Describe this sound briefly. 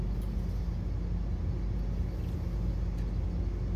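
A steady, loud, low mechanical drone of running machinery, engine-like, holding an even pitch throughout, with a few faint clicks.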